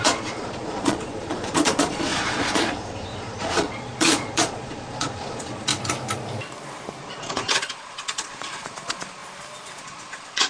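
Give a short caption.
Scattered plastic and metal clicks and knocks from a partly dismantled HP LaserJet Pro colour laser printer being handled by hand.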